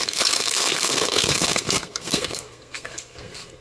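Foil wrapper of a baseball-card pack being torn open and crinkled by hand, a dense crackling that dies away about two and a half seconds in.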